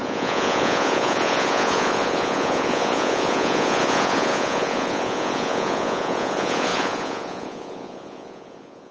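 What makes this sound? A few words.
water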